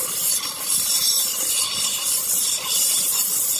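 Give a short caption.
Steel sword blade ground flat against a running belt sander.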